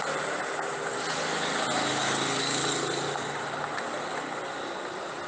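Motor vehicle engine running with a low steady hum, swelling louder about one and a half to two and a half seconds in as if passing, with a few faint clicks.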